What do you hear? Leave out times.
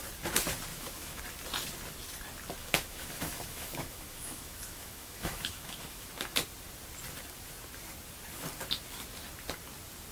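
Fabric pop-up cat tunnel rustling and its frame flexing as a kitten paws at and climbs over it, with its claws catching the fabric in scattered sharp taps and scratches.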